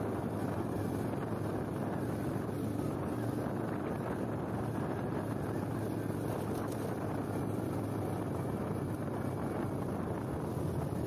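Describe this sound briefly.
Motorcycle engine running steadily while riding along, mixed with steady wind noise on the microphone.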